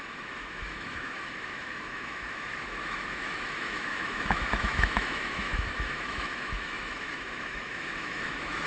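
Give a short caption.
Whitewater rapids rushing around a kayak, heard close up from a camera on the boat, with short sharp thumps and splashes from the paddling.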